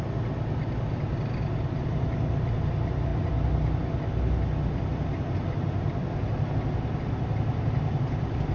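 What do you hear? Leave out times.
Semi truck driving, heard from inside the cab: a steady low rumble of diesel engine and road noise.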